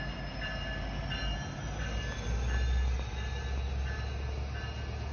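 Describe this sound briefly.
A West Coast Express diesel commuter train running by.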